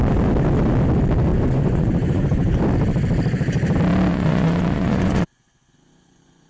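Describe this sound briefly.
KTM Duke 200's single-cylinder engine heard from a camera mounted on the bike: it runs steadily.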